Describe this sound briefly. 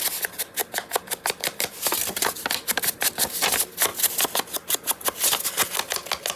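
Paper being handled and worked on a tabletop: a quick, irregular run of crisp clicks, taps and rustles.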